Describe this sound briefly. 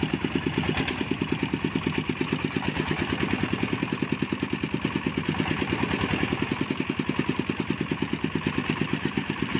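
Small single-cylinder engine of a homemade mobile rice-huller vehicle running under way, with a fast, even chugging.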